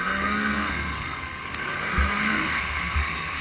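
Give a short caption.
Yamaha RS Rage snowmobile's four-stroke three-cylinder engine being ridden hard through deep snow, revving up and easing off again and again in long swells.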